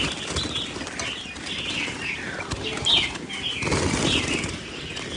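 Caged red-whiskered bulbuls fluttering and flapping their wings against wire mesh, with many short chirps and calls scattered throughout; the rustling grows heavier about three and a half seconds in.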